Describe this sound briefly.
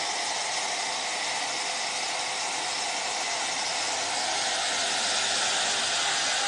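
Shaper Origin handheld CNC router running at full speed with a Keilverbinder dovetail cutter, milling a pocket into a sample board. The spindle noise is a steady, loud whirring hiss that holds level throughout.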